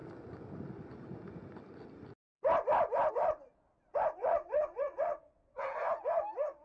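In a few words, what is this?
dog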